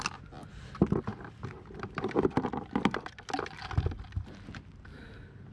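Handling noise in a plastic kayak while a hook is taken out of a catfish: a run of clicks, rattles and knocks, with a few dull thumps a little past the middle, then it settles.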